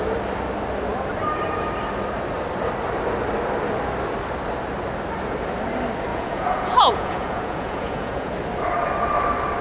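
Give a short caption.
A dog's short high-pitched yelps.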